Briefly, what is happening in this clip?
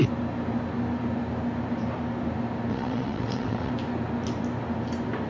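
Sounds of a child eating noodles at a table, over a steady low hum.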